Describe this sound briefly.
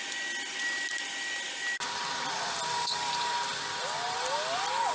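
Workshop handling sounds.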